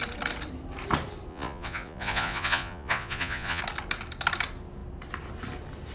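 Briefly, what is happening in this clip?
A thick stack of paper forms being leafed through by hand: sheets rustling and flapping in uneven bursts of quick crackles and clicks.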